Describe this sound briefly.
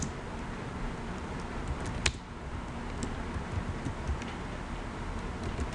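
Computer keyboard being typed on.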